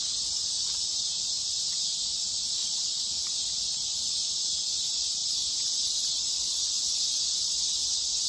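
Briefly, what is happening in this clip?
Steady, high-pitched chorus of insects trilling without a break.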